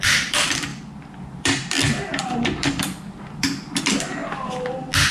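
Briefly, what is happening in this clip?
Torque wrench on engine crankcase bolts being tightened to 25 newton-metres: a string of sharp metallic clicks, several in quick pairs, as the wrench clicks over at its set torque on each bolt.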